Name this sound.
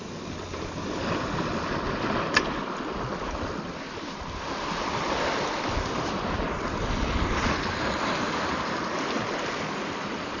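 ocean waves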